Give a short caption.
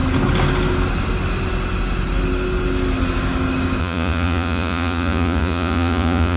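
Volvo 235EL excavator running under work: a steady diesel drone with held hydraulic tones that shift in pitch now and then.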